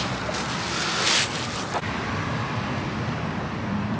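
Steady outdoor background noise, with a short louder hiss just after a second in and a click at about two seconds, after which the noise turns duller.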